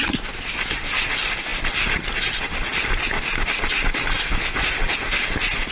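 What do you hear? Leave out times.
Rubbing and scraping noise against a camera being carried about by a dog, with many irregular knocks and clicks.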